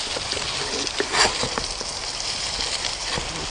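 Bicycle tyres rolling over a dirt trail covered with dry fallen leaves: a steady crackling hiss with a low rumble, broken by scattered clicks and knocks, one louder knock about a second in and a few more near the end.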